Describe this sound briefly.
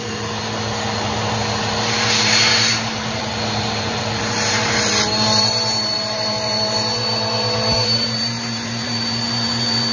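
Bagless vacuum cleaner running with its hose nozzle on carpet: a steady motor hum with a high whine, its level rising and falling as it picks up debris.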